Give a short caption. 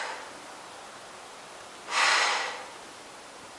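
A woman's forceful exhalations while doing push-ups, one with each repetition.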